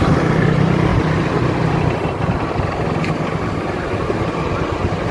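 Pickup truck engine idling steadily, a little louder in the first two seconds.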